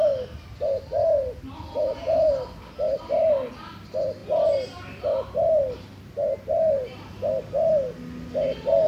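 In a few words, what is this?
dove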